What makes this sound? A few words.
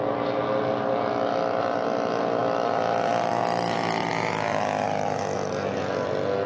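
model aircraft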